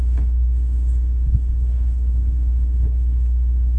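A steady low hum with a ladder of even overtones, unchanging throughout, with a few faint clicks, the clearest about one and a half seconds in.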